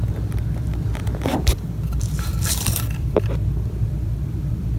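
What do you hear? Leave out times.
Small clicks, scrapes and a brief rustle from hands handling parts and wiring inside an electric guitar's control cavity.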